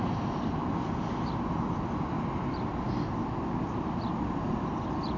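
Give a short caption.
Steady low outdoor rumble.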